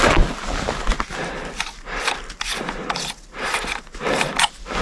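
Footsteps crunching in snow, a steady walking rhythm of about three steps every two seconds.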